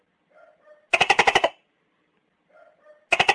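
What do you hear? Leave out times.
Tokay gecko calling.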